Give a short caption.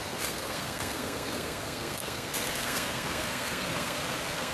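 Light rustling of leafy undergrowth and a bundle of dry sticks as someone walks through brush, with a few faint crackles over a steady outdoor hiss.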